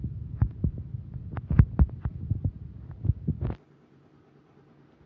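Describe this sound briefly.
Wooden spoon stirring chicken curry in a large aluminium pot: irregular knocks and scrapes against the pot over a low rumble.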